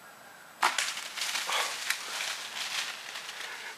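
A compound bow shot about a second in, a single sharp snap, followed by a few seconds of deer crashing away through dry leaves and brush.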